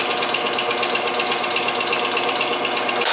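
Scroll saw running with a rapid, even chatter. Near the end it cuts off with a sudden loud thump.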